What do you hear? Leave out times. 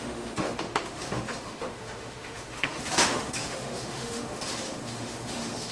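Restaurant kitchen clatter: dishes and utensils clinking and knocking at irregular moments.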